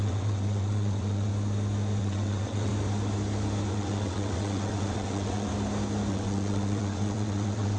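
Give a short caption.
Aircraft engines droning steadily in level flight, heard from inside the cockpit.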